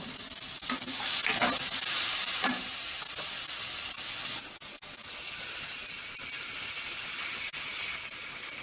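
Chopped onion, capsicum and green chillies sizzling in hot oil in a non-stick pan, with soy sauce just added, while a spatula stirs and scrapes through them. The sizzle is strongest at first, then drops suddenly to a softer hiss about halfway through.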